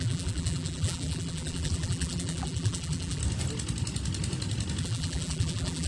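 A small engine running steadily, a continuous low rumble with a fast, even pulsing.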